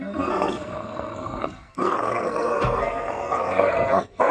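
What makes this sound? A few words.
camel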